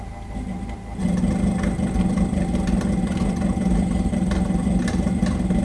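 220 V ceiling fan motor running on an AC dimmer with a steady hum; about a second in it gets markedly louder as the motor is switched up to full speed.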